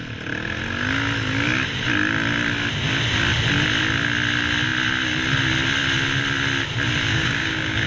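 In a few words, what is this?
dirt bike engine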